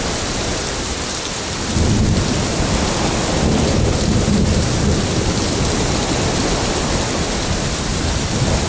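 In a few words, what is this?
thunderstorm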